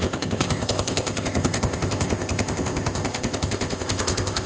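Boat engine running with a fast, even chug.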